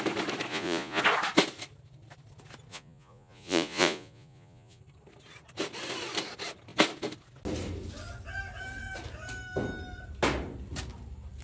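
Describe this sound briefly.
A large sheet panel on a metal frame being handled: knocks, scrapes and rustling as it flexes and shifts.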